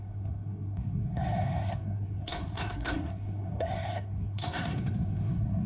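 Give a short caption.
A metal fork clicking and scraping against a wooden cutting board several times as it works at a sesame-crusted omelette.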